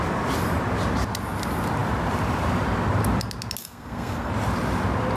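Ratcheting torque wrench with a 36 mm hex socket turning a Porsche 911 Carrera T's oil filter housing loose. There is a steady rough noise of the tool working, and a quick run of ratchet clicks a little past halfway and again near the end as the handle is swung back.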